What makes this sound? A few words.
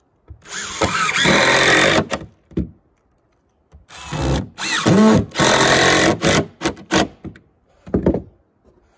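impact driver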